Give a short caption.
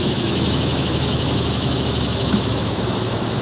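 Steady high-pitched insect chorus, with a faint low hum underneath.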